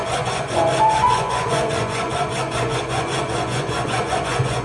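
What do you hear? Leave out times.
Jeweler's piercing saw cutting silver sheet held on a wooden bench pin: the fine blade rasps through the metal in fast, even strokes.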